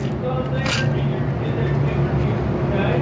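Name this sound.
gunshot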